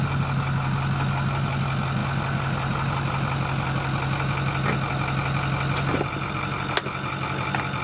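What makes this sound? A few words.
truck engine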